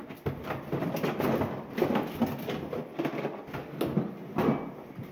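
Hands rummaging through a cardboard box of packaged toys: plastic packaging and cardboard rustling and clattering in a steady jumble of small knocks, with a plastic toolbox lifted out of the box part way through.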